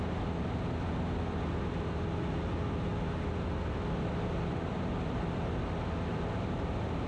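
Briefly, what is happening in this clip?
Single-engine Cessna's piston engine and propeller running steadily in flight, heard from inside the cockpit as a loud, even drone with no change in pitch.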